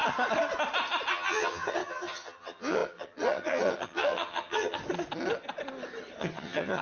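Several people laughing together at a joke, with many overlapping chuckles. The laughter eases about two seconds in and swells again a second later.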